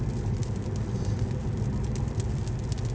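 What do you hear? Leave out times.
Steady road and engine noise of a car driving at highway speed, heard as a constant low rumble from inside the cabin.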